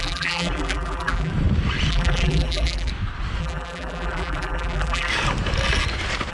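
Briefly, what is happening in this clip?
Spinning reel being wound against a hooked wels catfish, its gears whirring in uneven bursts, with rumbling from rod handling.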